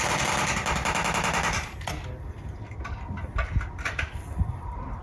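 Airsoft gun firing a rapid full-auto burst of evenly spaced shots that stops about two seconds in, followed by one sharp single shot and a few scattered, fainter shots.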